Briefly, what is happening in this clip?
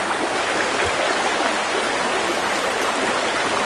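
Steady rushing of a forest stream's running water.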